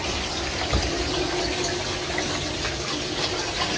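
Pump-fed water running steadily down a gold sluice box, with a faint steady hum and a soft knock about a second in.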